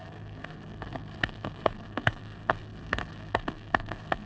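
A run of light, sharp taps and clicks at an uneven pace, about fifteen in four seconds, over a faint steady hum.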